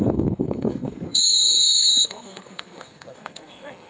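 A referee's pea whistle blown once, about one and a half seconds in: a single loud, high, steady blast lasting just under a second, following shouting voices.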